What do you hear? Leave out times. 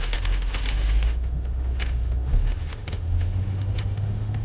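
Car engine and road noise heard from inside the cabin as the car drives off.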